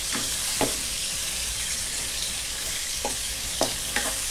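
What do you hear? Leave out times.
Chopped chicken and minced garlic sizzling in hot oil in a non-stick wok while a wooden spatula stirs them, scraping and knocking against the pan. The chicken is being stir-fried to about 70% done.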